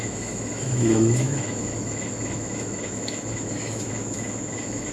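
Steady high-pitched trill of crickets over a low background hum, with a single short spoken word about half a second in.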